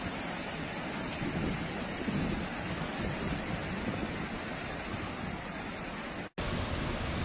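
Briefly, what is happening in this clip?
Muddy floodwater torrent rushing and cascading, a loud steady rush of water.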